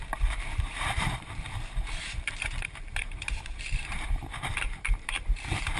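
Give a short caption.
Mountain bike riding down a dirt singletrack: tyres rolling over dirt and roots, with the bike rattling and frequent sharp clicks and knocks, over a low rumble of wind on the microphone.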